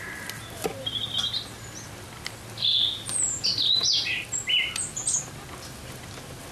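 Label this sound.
birds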